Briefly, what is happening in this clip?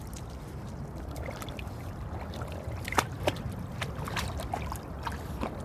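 Shallow lake water splashing and lapping around a wading Boston Terrier.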